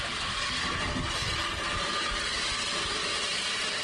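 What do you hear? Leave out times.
American Lawn Mower 1304-14 14-inch five-blade push reel mower being pushed across the lawn. A few knocks come first.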